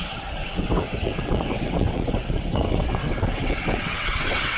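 Wind buffeting the smartphone microphone in irregular low gusts, over a steady rushing hiss.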